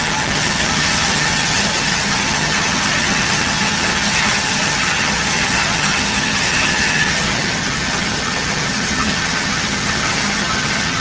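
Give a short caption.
DB Class 101 electric locomotive under way, heard from inside the coach coupled behind it: steady running noise with the thin whine of its Adtranz/ABB MICAS-S GTO traction inverter.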